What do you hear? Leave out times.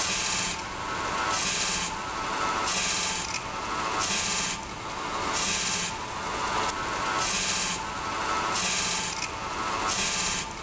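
Grinding wheel of a roll and stabilizer grinder working the spiral blades of a turning oil-field stabilizer.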